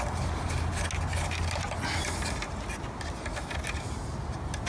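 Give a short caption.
Rebar tie wire being wound by hand around screws, giving scattered light metallic clicks and ticks as the wire taps the screws.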